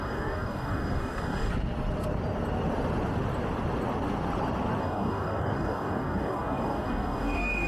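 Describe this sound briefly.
Busy city street traffic heard from a bicycle: a steady wash of vehicle engine and tyre noise.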